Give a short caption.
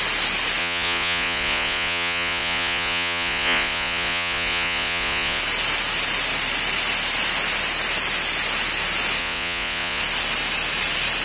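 Steady, loud hiss of airless spray-painting equipment at work, with an even high, bright hiss and no breaks.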